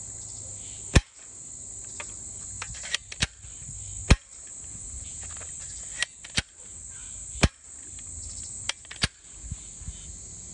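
Hi-capa spring-plunger toy dart gun being fired and cocked. Three single sharp snaps, about three seconds apart, are the shots, each followed a couple of seconds later by a quick double click as the slide is racked. A steady high-pitched drone of insects runs underneath.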